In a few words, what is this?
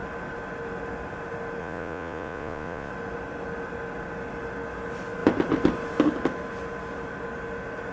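aerosol spray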